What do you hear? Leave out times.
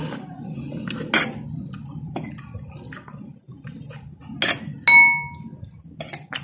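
Metal spoon clinking against a plate several times while a person eats.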